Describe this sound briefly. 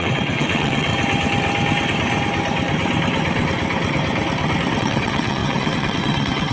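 Single-cylinder Yanmar TF diesel engine of a Quick TL800 two-wheel hand tractor running steadily under load as its cage wheels churn through flooded paddy mud.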